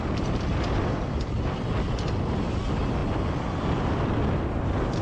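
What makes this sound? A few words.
dirt bike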